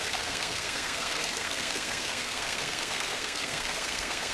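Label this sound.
stream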